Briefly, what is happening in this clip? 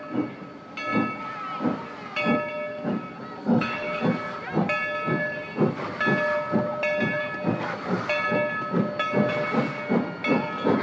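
Coal-fired steam locomotive pulling away from a standstill: exhaust chuffs from the stack come steadily quicker as it gathers speed, over a steady hiss of steam. Through it.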